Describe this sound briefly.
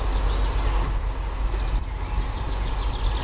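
Class 35 Hymek diesel-hydraulic locomotive, its Maybach V16 engine running steadily as it draws a train of coaches in and passes close by.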